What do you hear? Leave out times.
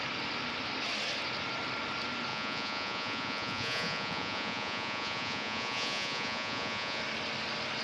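Egg tray pulp moulding machine running.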